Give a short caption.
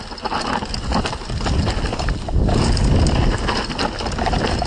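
Canyon Strive enduro mountain bike riding down a rocky dirt singletrack, heard on a GoPro: tyres rumbling over dirt and stones, with frequent clicks and rattles from the bike and wind on the microphone.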